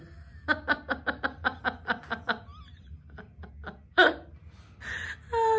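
A person laughing: a quick even run of about ten 'ha' beats, about five a second, then a few softer chuckles tailing off.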